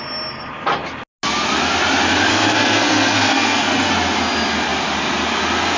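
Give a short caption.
Northern Class 142 Pacer diesel railbus pulling away from the platform.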